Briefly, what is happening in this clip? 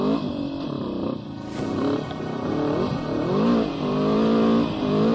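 Bashan quad's swapped-in Suzuki GS500 parallel-twin engine revving up and down repeatedly, its pitch rising and falling several times.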